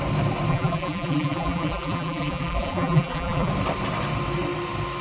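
Bambu Lab P1S 3D printer running mid-print: a steady mechanical hum with a faint steady tone.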